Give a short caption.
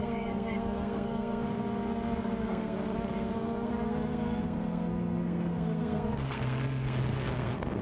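DJI Phantom 2 quadcopter's electric motors and propellers humming in flight, heard from the onboard camera, several close pitches stepping up and down as the motors change speed.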